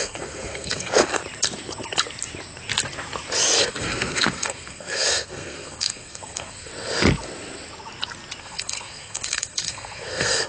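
Eating boiled crab with rice by hand: irregular sharp cracks and crunches of crab shell being bitten, with chewing and wet mouth clicks.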